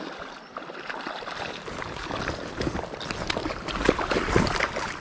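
A hooked rainbow trout splashing and thrashing in shallow water as it is drawn onto the river's edge, with irregular splashes that grow busier and louder from about two seconds in, over the steady rush of the river.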